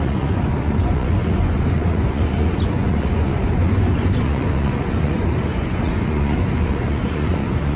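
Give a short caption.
Steady outdoor background noise: a low rumble with a few faint, short high chirps now and then.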